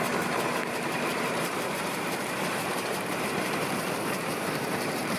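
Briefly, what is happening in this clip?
Tractor engine running steadily with the hitched New Holland 648 round baler's machinery turning over.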